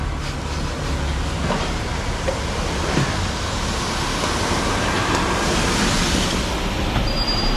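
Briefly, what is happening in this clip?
Cat 730 articulated dump truck's diesel engine idling steadily, with several sharp clicks and clunks of the cab door and latches.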